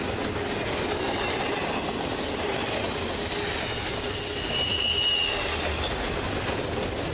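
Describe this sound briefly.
Double-stack intermodal freight train rolling past: a steady rumble of steel wheels on the rails with clicking over the rail joints, and a few brief high wheel squeals.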